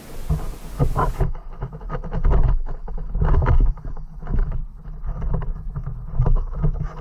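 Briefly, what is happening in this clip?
Muffled, irregular thumps and knocks with a low rumble from an action camera in its waterproof housing on a pole, being handled in a hole in the ice and under the water.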